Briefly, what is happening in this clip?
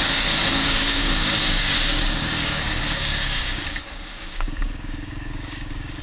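Motocross bike engine heard up close from the bike itself, revving up and falling back again and again as the rider works the throttle and gears over the track.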